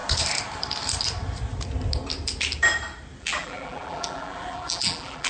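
Plastic poker chips clicking and clattering as a toddler tosses and handles them: a scattering of sharp, irregular clicks, the loudest pair about four and a half seconds in.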